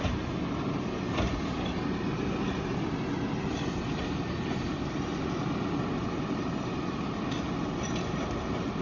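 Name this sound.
garbage truck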